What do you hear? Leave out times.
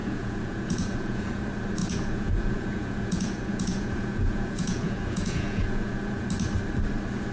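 Computer mouse clicking: about a dozen single, sharp clicks at uneven intervals, over a faint steady hum.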